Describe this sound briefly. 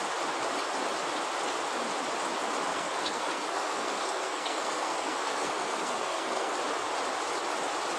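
Steady rain: a dense, even hiss of many drops falling on hard surfaces.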